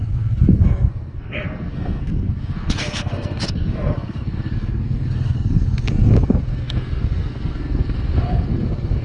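A small engine running steadily at idle, with a few brief clicks and rustles over it.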